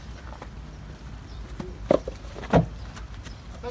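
Two sharp knocks, about two seconds in and again half a second later, at a fishing boat's wooden launching cradle; the second is louder, with a low thud. A low steady rumble runs underneath.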